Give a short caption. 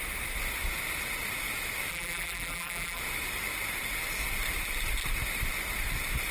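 River current rushing around the wading angler, a steady hiss, with a few gusts of wind rumbling on the microphone.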